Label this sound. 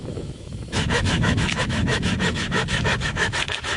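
hand saw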